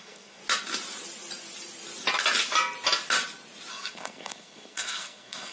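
Small knife chopping soft tender coconut flesh on a stainless steel plate: irregular taps and short scrapes of the blade against the metal, with a quick run of them midway.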